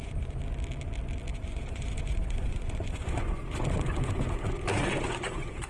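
Steady low engine and road rumble of a car driving, then one short, loud bang a little past four and a half seconds in as the car collides with another car.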